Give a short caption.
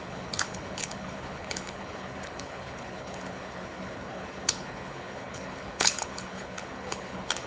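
Irregular crackles and clicks of clear plastic protective film being peeled and handled on a new Samsung Galaxy Z Flip phone, with small taps of the handset and its cardboard box, over a faint steady hum.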